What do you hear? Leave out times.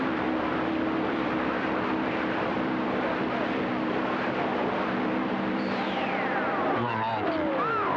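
CB radio receiving a crowded AM channel during skip: a steady wash of band static, several steady heterodyne whistles where carriers overlap, and garbled distant voices. Later on, a whistle glides down in pitch.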